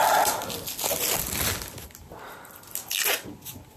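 Thin clear plastic wrapping crinkling and tearing as it is pulled off a Funko Pop's cardboard box, with a sharp crackle about three seconds in.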